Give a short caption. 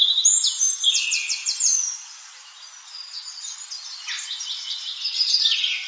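Songbirds singing and chirping.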